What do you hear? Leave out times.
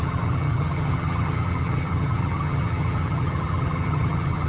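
Single-engine light aircraft's engine and propeller droning steadily, heard inside the cabin, with a strong low hum.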